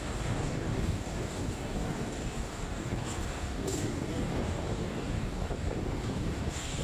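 A 2D CNC wire-bending machine running, feeding and bending steel wire: a steady mechanical noise with a constant high whine. A short sharp click comes about three and a half seconds in, and a brief rattle near the end.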